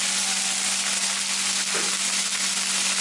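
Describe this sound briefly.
Crumbled firm tofu sizzling steadily in hot olive oil in a frying pan as more is broken in by hand. A steady low hum runs underneath.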